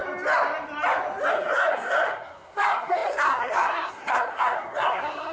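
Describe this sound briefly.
Police service dog barking over and over in long fast runs with short pauses, loud and close, while holding a stopped suspect at bay.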